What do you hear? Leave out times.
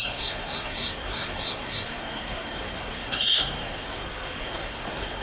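Night calls of an unidentified creature, which the recordist takes for a bird and suspects may be a young owl. About seven short, harsh, high calls, with runs of six to eight quick high pips between them, over a steady high-pitched insect-like drone.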